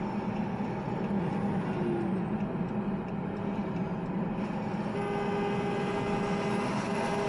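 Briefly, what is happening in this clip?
Steady road and engine noise inside a car cabin at highway speed.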